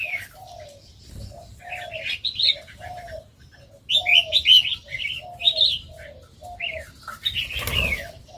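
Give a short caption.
Aviary birds: bulbuls chirping repeatedly over a dove cooing in a steady string of short low notes.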